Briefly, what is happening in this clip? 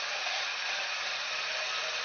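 ELECHOMES 500-watt immersion blender with its whisk attachment running steadily, beating eggs in a plastic beaker.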